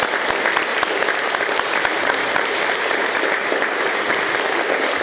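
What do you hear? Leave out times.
Audience applauding.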